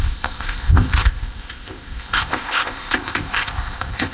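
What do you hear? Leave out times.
Ratchet wrench clicking in irregular short runs as it works loose the 10 mm bolts holding the liftgate strut.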